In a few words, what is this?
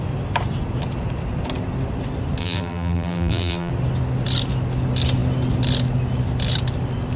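ratchet wrench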